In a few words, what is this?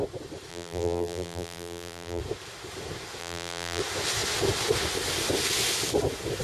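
ocean waves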